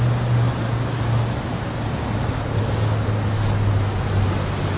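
River rapids rushing: a steady wash of whitewater noise, with a steady low hum underneath.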